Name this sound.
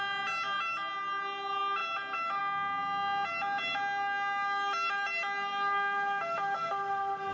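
fire engine siren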